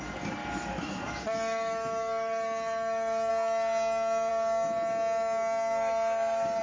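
A ship's horn sounding one long, steady blast, starting about one and a half seconds in, the ship's signal on departing harbour. Before it, mixed crowd noise.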